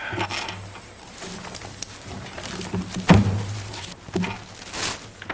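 Papers and a ring-bound document handled and shuffled on a wooden desk close to a microphone: rustling with several knocks and bumps, the loudest about three seconds in, over a steady low electrical hum.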